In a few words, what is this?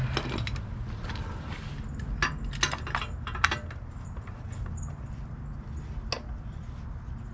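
pipe and clamp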